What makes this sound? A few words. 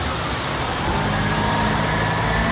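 garbage truck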